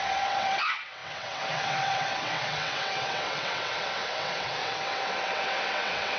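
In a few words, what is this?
hair dryer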